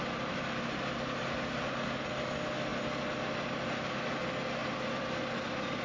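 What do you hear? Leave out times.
Engine of a Plasser & Theurer APT 1500 RA rail welding machine running steadily: an even mechanical hum with several held tones.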